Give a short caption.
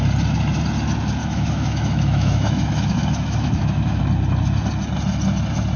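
John Deere 5042D tractor's diesel engine running steadily under load while it pulls and drives a square straw baler through the field.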